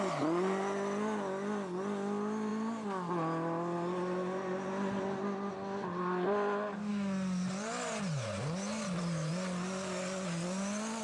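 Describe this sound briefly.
Lada saloon rally car engines at hard throttle, revs rising and dropping sharply again and again through gear changes and corners as the cars drive through.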